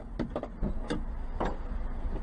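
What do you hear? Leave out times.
Car horn honking in traffic.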